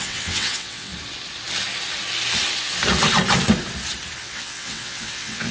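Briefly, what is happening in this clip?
Cubed chicken breast sizzling in oil in a stainless steel frying pan as it is stirred with a silicone slotted spatula. A steady frying hiss runs under short bursts of stirring and scraping.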